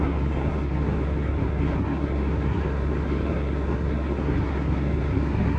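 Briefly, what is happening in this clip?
Steady drone of a propeller aircraft engine heard inside a glider's closed cockpit, with low rumble as the aircraft rolls along a dirt strip.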